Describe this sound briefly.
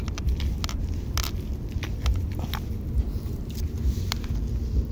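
A hand digging into wet tidal mud: scattered squelching clicks and smacks at an irregular pace, over a steady low rumble.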